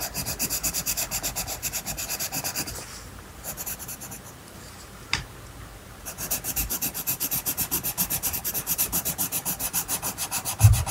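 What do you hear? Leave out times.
Colored pencil shading on sketchbook paper.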